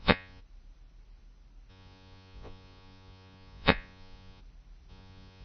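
Two sharp clicks about three and a half seconds apart, the move sound of a computer xiangqi board as a piece is placed, with a faint tick between them over a low steady hum.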